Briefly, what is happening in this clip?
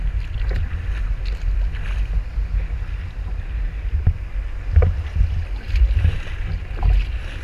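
Wind buffeting the microphone in a gusting low rumble, over a steady hiss of choppy sea water washing and splashing around a sea kayak paddling through breaking waves.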